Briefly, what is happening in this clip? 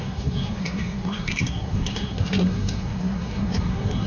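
Scattered small clicks, taps and scrapes of a hand tool against metal as a lower alternator mounting bolt is worked loose.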